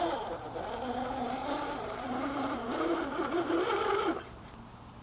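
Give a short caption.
Motor and shaft drivetrain of a 1:10 scale RC rock crawler whining as it climbs over rocks, the pitch rising and falling with the throttle.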